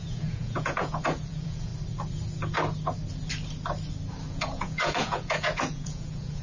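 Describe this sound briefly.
Scattered sharp knocks and taps, irregular.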